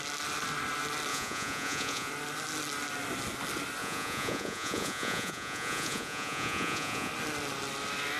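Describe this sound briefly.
String trimmers running as they cut tall grass, the engine whine wavering up and down in pitch.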